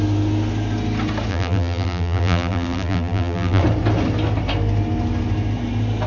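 Caterpillar 320 GC excavator's diesel engine running steadily, with a run of metallic knocks and clanks in the middle and one more near the end.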